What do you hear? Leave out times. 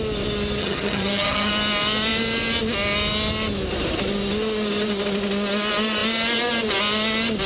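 TM K8 125 cc two-stroke shifter kart engine at racing speed, heard from onboard the kart: its pitch rises again and again as it pulls through the gears, with brief dips at the shifts and when lifting for corners.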